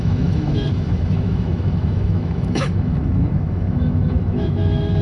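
Steady road and engine rumble of a moving vehicle in city traffic. A sharp click sounds about two and a half seconds in, and a short horn sounds near the end.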